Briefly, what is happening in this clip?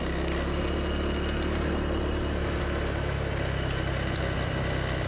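Motorbike or scooter engine running steadily, a constant low hum under a steady hiss.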